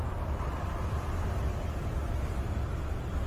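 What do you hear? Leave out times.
Steady in-cab drone of an International semi-truck's MaxxForce 13 diesel engine and tyre-and-road noise while cruising at highway speed. The sound is deep and even throughout.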